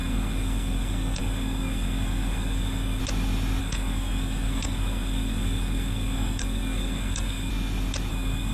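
Sharp single clicks, about nine of them spaced irregularly, made while text is handwritten on screen, over a steady electrical hum and hiss.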